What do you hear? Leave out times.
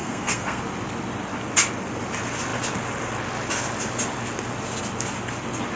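Ice being chewed in the mouth: a few soft, scattered crunching clicks over a steady low room hum.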